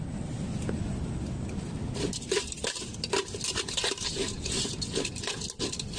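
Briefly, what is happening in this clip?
Shrimp sizzling as they toast in a metal pot.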